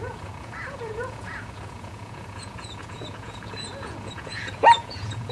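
A dog gives one short, sharp bark about five seconds in, with faint bird chirps in the background.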